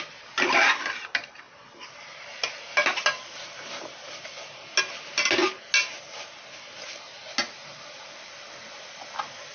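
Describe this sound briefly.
Metal spatula scraping and clinking against the inside of an aluminium pressure-cooker pot as chicken breast and dried oysters are turned over, dry-fried without oil. It comes in three spells of scraping with sharp clinks.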